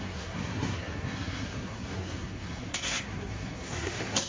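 Steady low rumble of road traffic, with a few sharp clicks and a short metallic clatter about three seconds in.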